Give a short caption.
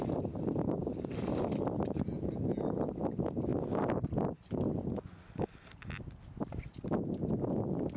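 Heavy wind rumbling on the microphone, with water sloshing as a person wades through shallow tidal water in chest waders.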